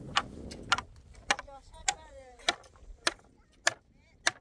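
A small hatchet chopping into a weathered wooden plank: a steady series of about eight sharp strikes, roughly one every half second.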